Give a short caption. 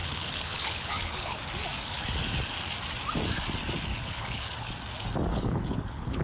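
Small wheels of a toy metal shopping cart rolling and rattling steadily over rough asphalt.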